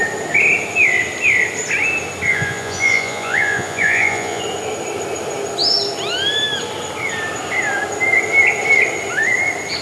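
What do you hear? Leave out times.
Pale-breasted thrush singing: a long run of short, quick, varied phrases, with a steady high insect trill beneath.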